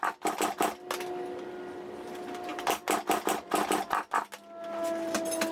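Kawasaki two-stroke dirt bike being kick-started, the engine turning over with a rapid clatter but not firing: it does not start. Two rounds of kicks, one at the start and another about two and a half seconds in.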